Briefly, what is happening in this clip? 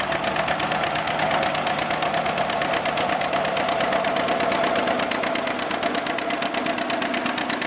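Vintage John Deere two-cylinder tractor engine running steadily with an even, rapid firing beat while the tractor pulls a single-bottom plow.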